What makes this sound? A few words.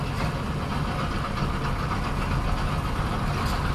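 pinsetter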